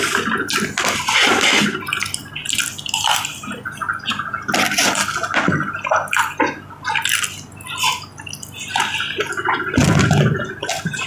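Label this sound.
chewing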